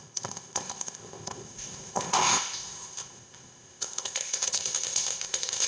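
Typing on computer keyboards. There are a few light keystrokes at first and a single louder sound about two seconds in. After a second of quiet comes a fast, even run of keystrokes on a Keychron K1 low-profile mechanical keyboard with tactile, non-clicky switches.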